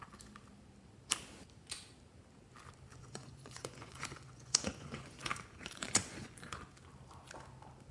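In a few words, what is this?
slime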